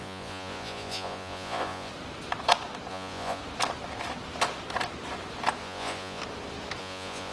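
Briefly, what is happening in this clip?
Sharp metallic clicks and taps, irregularly spaced and sometimes in quick clusters, from a small socket wrench on an extension as the ignition-coil hold-down bolts are run in by hand on a Hyundai ix35's engine, not yet tightened.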